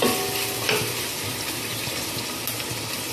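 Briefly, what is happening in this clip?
Chopped onion and carrot sizzling in oil in a stainless-steel pot, stirred with a wooden spoon that knocks and scrapes against the pot again and again.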